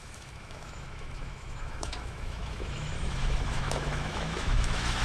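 Ford Ranger Raptor pickup driving slowly in, its engine growing louder as it comes closer, with a few sharp clicks along the way.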